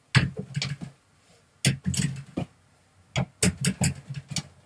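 Mini basketball striking a small wall-mounted hoop's backboard and rim and being caught, in three quick runs of knocks about a second and a half apart.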